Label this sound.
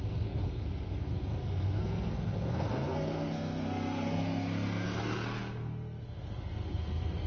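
race truck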